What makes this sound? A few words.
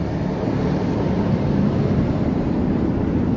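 rumble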